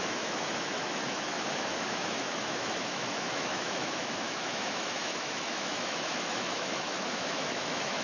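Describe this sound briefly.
Waterfall in spate after days of heavy rain: a steady rush of water pouring over rock.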